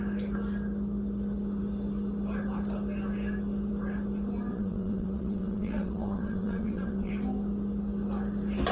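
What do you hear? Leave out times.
A steady low hum under faint soft scrapes and taps of a ladle scooping and spreading apple sauce into a pie crust.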